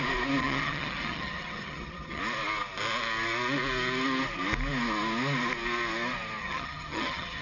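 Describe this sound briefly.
Motocross dirt bike engine at race pace, heard from the rider's seat. The pitch climbs and drops over and over as the rider accelerates, shifts and rolls off the throttle.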